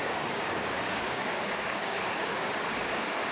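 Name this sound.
rushing noise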